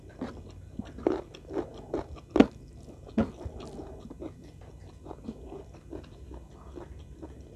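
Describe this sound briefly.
Close-miked chewing and crunching of food eaten by hand (rice and fried chicken in sweet soy sauce), with many irregular small crunches and mouth clicks.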